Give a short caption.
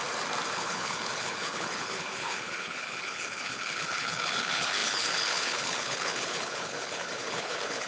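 Tri-ang model train running on the layout's track: the locomotive's motor and the wheels on the rails make a steady whirring rattle. It swells louder several times as the train passes close by.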